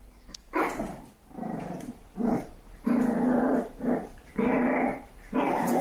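Shih Tzu puppy growling and barking at its own reflection in a mirror, taking it for another dog. About seven short growly barks come one after another, starting about half a second in.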